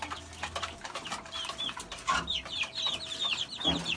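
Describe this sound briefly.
A brood of chicks peeping constantly, in many rapid, short, high falling chirps, while they feed. Scattered light clicks sound among the peeps.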